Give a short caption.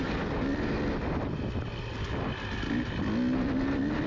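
Husqvarna dirt bike engine, heard from on the bike, revving up and down under the rider's throttle, its pitch rising and falling.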